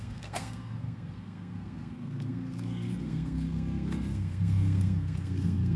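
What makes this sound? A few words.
rumble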